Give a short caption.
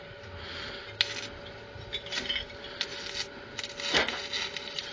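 Irregular taps, clicks and scrapes of hand work on a steel roof frame.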